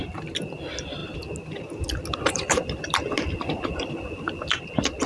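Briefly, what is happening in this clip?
Close-up eating sounds: a person chewing and smacking through mouthfuls of puti fish curry and rice, with frequent small clicks and occasional crunches.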